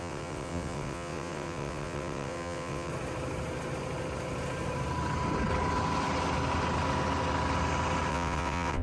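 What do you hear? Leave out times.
Farm machinery engine running steadily while fertiliser is spread, its sound changing abruptly several times.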